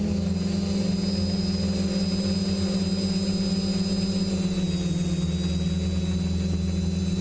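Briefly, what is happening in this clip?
Quadcopter's electric motors and propellers humming steadily, heard from the camera mounted on the craft.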